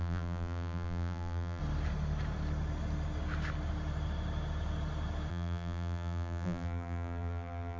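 Truck-mounted crane's engine running steadily while hoisting a load, its note shifting about six and a half seconds in.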